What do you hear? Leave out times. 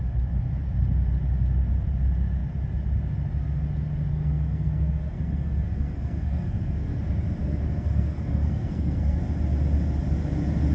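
Passenger trains at a station platform.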